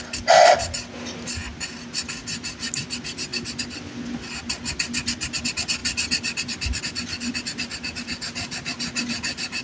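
Colored pencil shading on paper: faint, quick back-and-forth scratching strokes, several a second. A brief louder sound about half a second in.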